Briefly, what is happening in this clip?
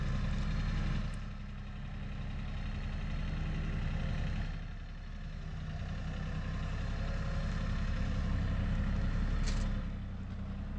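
An engine running steadily.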